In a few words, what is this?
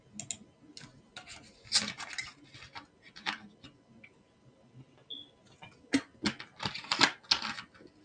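computer keyboard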